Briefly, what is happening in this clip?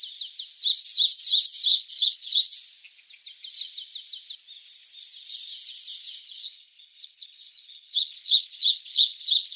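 Japanese tit singing.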